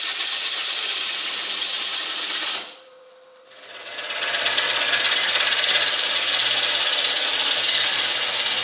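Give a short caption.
A gouge cutting the outside of a spinning ash bowl blank on a wood lathe: a loud, steady hiss of shavings being sheared off.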